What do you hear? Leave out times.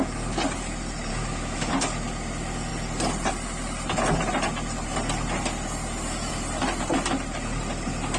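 JCB 3DX backhoe loader's diesel engine running steadily as the backhoe arm digs soil.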